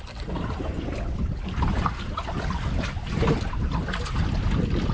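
Wind buffeting the microphone over sea water sloshing around a boat, with a single short knock right at the start.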